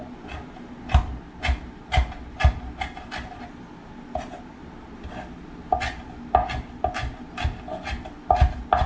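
Kitchen knife chopping fresh cilantro on a wooden cutting board: sharp knocks of the blade on the board, about two a second, with a short lull in the middle.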